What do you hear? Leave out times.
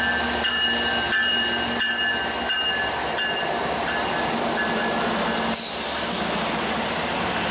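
Freight locomotive horn sounding three blasts.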